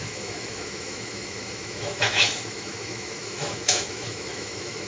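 Steady hiss of lidded pots cooking on a gas hob, broken by short, sharp clicks a little after two seconds and again near four seconds.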